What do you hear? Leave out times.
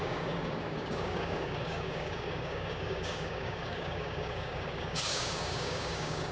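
Truck engine running steadily.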